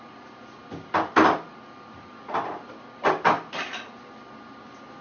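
A run of sharp knocks and clatters in a kitchen. The loudest come in quick pairs about one and a half seconds in and a little after three seconds, with a faint steady hum underneath.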